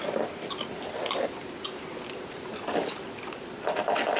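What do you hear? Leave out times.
Gum chewing and smacking close to the microphone: irregular short smacks and clicks.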